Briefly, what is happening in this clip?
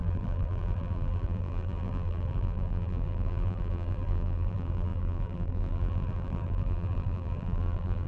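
Inside the cab of a Volvo semi-truck cruising at highway speed: a steady, loud low drone from the diesel engine and tyres on the road, with faint steady hum tones above it.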